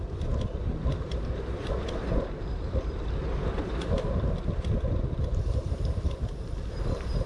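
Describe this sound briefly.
Bicycle riding on an asphalt path heard from a camera on the moving bike: a steady low rumble of tyres and air rushing past, with frequent small rattles and clicks from the bike.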